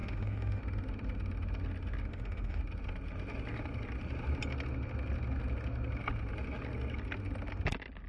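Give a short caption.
Wind rushing over a bicycle-mounted camera's microphone while riding, a steady low rumble. Scattered sharp knocks and rattles come through it as the bike and camera mount jolt over bumps in the cycle path.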